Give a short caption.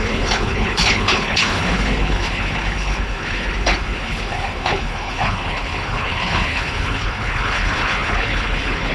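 Automatic tire changer at work.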